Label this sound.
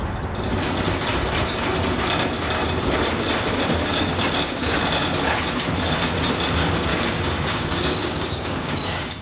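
security shutter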